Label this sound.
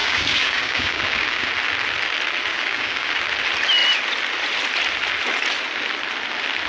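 flowing water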